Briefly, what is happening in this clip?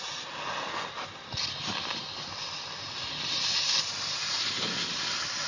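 Oxy-fuel cutting torch hissing steadily as its flame cuts into the steel of a truck's brake backing plate.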